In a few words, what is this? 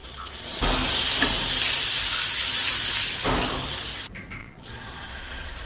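frying pan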